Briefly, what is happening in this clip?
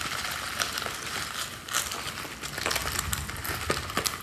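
A small packet of sequins being torn open and crinkled.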